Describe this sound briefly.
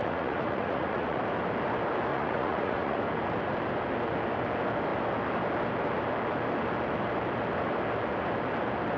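TrueLite Part 103 ultralight aircraft in flight, its engine running steadily, blended with a steady rush of air.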